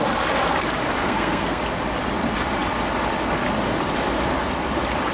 外木山濱海風景區, Keelung City - Rocky and the waves
sound of the waves, Rocky
Zoom H2n MS+XY +Sptial Audio